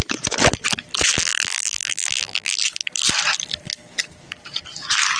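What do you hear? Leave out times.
Close handling noise.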